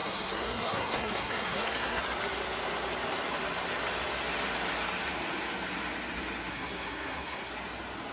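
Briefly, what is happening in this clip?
Marx 666 die-cast toy steam locomotive with a double-reduction electric motor, pulling plastic freight cars around three-rail tinplate track: a steady motor whir and wheel rumble on the metal rails.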